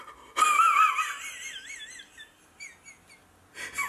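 A man crying with joy in exaggerated, high-pitched wails, his voice wobbling up and down in pitch; the wailing starts loud about half a second in and fades away over the next two seconds.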